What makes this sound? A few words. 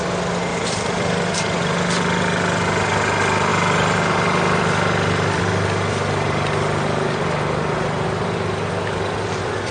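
engine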